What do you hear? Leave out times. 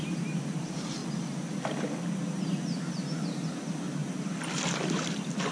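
Lake water sloshing against a bass boat's hull over a steady low hum.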